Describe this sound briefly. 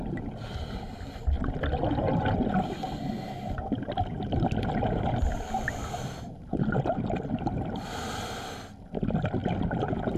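A scuba diver breathing through a regulator underwater.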